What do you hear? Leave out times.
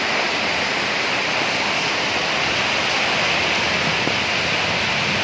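Heavy rainstorm: a dense, steady hiss of rain with water pouring off a roof edge.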